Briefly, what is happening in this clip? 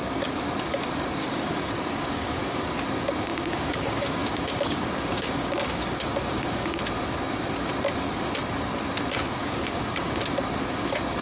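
Inside a pickup's cab driving slowly over a rough dirt trail: steady low road and engine rumble, with frequent small clinks and rattles from loose things in the cab jolting over bumps, busiest in the first two-thirds and thinning out later.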